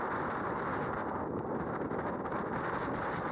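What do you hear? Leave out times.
Strong typhoon wind buffeting the microphone over heavy surf breaking on the shore.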